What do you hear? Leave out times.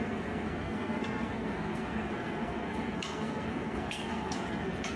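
Scattered sharp metallic clinks and knocks of kitchen utensils against a steel sauté pan as pasta is plated.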